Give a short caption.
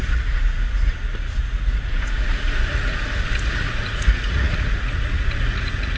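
Ship underway at sea: a steady low machinery rumble under an even rushing hiss of wind and water.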